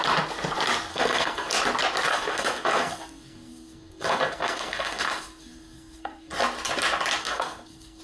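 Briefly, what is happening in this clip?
Plastic seasoning bags crinkling in bursts as they are handled and shaken over a stainless steel bowl.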